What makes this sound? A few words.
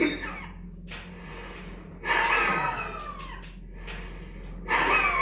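human groan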